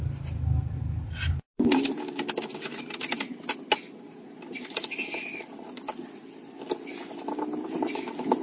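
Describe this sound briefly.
Hands handling plastic TV cabinet parts and a screwdriver working on a small circuit board: scattered light clicks, taps and scrapes.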